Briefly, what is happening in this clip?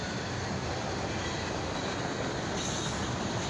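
Freight train of autorack cars rolling past: a steady rumble and rattle of wheels on the rails, with a high wheel squeal now and then.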